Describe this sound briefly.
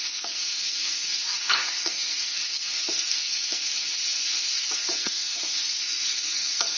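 Chopped onions sizzling in hot oil in a non-stick pan, stirred continuously with a wooden spatula that scrapes and taps the pan in short, irregular knocks. The onions are being sautéed until they turn brown.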